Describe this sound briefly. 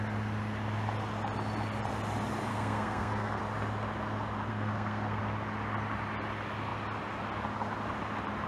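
ELA 10 Eclipse gyrocopter's Rotax 914 turbocharged four-cylinder engine and pusher propeller running with a steady drone at takeoff power as it lifts off and climbs away.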